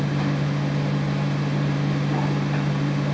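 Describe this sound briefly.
Isuzu G180 four-cylinder engine running steadily on an engine dynamometer at around 3,000 rpm, heard from the control room through the cell's glass.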